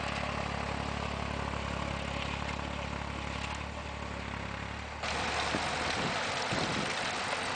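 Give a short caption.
A 1964 Massey Ferguson 35X tractor engine running steadily under load while pulling a mounted plough through soil.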